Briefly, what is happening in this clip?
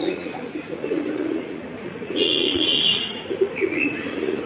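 Kamagar highflyer pigeons cooing, low coos repeating again and again.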